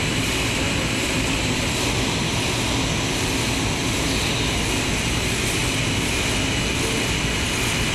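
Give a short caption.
Steady, even drone of an indoor air-conditioning and ventilation system.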